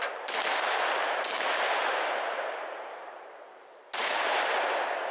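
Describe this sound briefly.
Handgun shots fired in two strings.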